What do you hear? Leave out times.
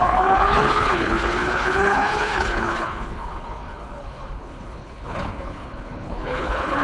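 Ferrari 812 Superfast's 6.5-litre naturally aspirated V12 under hard acceleration: the engine note climbs in pitch, drops sharply at each upshift and climbs again. This happens in three runs, the loudness dipping briefly between them.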